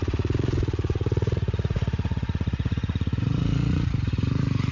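Dirt bike engine idling just after being started, an even, fast putter; about three and a half seconds in it picks up slightly and runs smoother.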